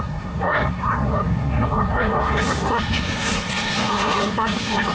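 A flock of geese honking, faint, with many short overlapping calls several times a second and a few longer held honks near the end.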